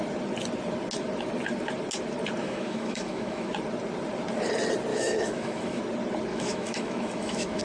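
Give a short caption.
Eating sounds from a person eating instant chicken ramen and bread: many small scattered clicks.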